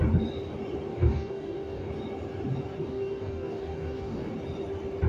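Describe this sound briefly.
R142A subway train running: a steady hum over rumbling rail noise.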